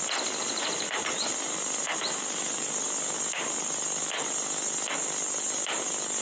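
Soft footsteps on a hard floor, about one every three-quarters of a second, over a steady hiss.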